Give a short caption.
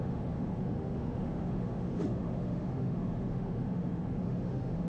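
Boeing 777-200ER engine starting during pushback, heard from the flight deck as a steady low hum and rumble.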